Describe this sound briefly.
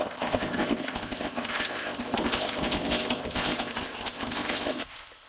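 Mountain bike with a CYC Photon mid-drive e-bike motor descending a rough dirt trail: the motor's steady whine runs under pedalling and drops out briefly a few times, over the rattle and clatter of tyres, chain and frame on the dirt.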